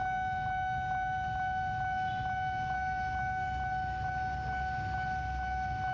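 Level-crossing warning signal sounding a loud, steady tone with a faint regular tick about twice a second, over the low rumble of an approaching KAI diesel-electric locomotive that grows stronger in the second half.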